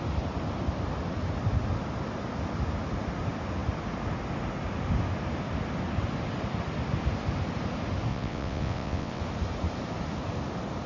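Ocean surf washing onto a beach, a steady rush of breaking waves, with wind on the microphone.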